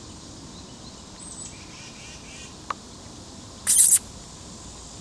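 A mink gives one short, loud crunch on dry cat food about four seconds in, over steady high chirping that repeats several times a second.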